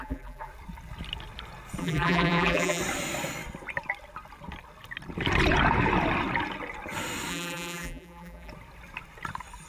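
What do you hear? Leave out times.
A diver breathing through a regulator underwater.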